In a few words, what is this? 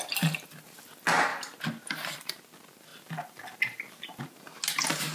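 pouring liquid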